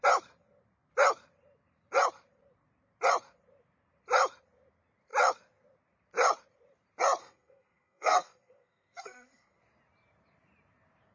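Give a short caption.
Yellow Labrador retriever barking at a rabbit burrow.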